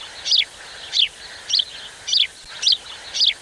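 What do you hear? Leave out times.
A swallow calling.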